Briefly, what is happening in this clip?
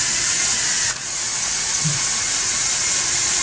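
Small electric motors and plastic gearing of a LEGO Technic radio-controlled mobile crane whining steadily in several runs.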